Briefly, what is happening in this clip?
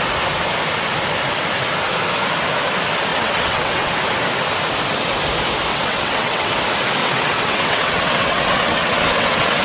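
Waterfall running in heavy flow.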